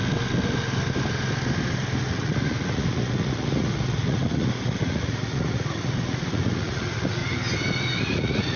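Steady low engine hum and road rumble, heard from a moving vehicle at a constant speed.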